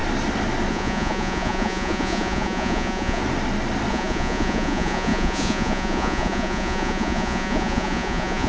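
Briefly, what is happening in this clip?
Cabin noise inside a Scania Castrosua New City articulated natural-gas (CNG) bus with a ZF Ecolife automatic gearbox: the engine and drivetrain drone steadily as the bus drives along.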